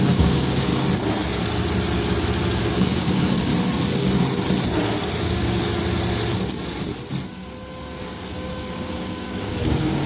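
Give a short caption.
Lego Technic V16 engine model and gearbox driven by a small electric motor, starting suddenly and running with a busy mechanical clatter of plastic parts.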